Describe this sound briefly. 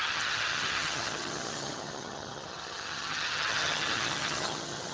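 Sea waves breaking and washing up a pebble beach.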